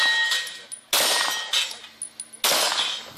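Four handgun shots about a second and a half apart, each fading away, with the ring of steel plate targets being hit after some of them.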